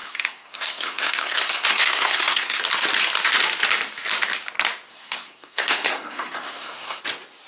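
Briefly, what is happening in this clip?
Crinkling and rustling of a plastic anti-static bag being handled and opened with both hands, a long run of irregular crackles.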